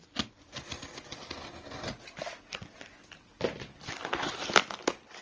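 Hands handling a taped cardboard shipping box: irregular scrapes, rustles and light knocks against the cardboard and packing tape, the sharpest knock about four and a half seconds in.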